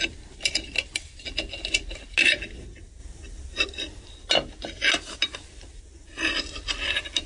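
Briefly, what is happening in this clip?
Metal tools and small brake parts clinking and tapping as front drum brakes are worked on: scattered sharp clicks and short metallic clinks at irregular intervals, with a few louder knocks.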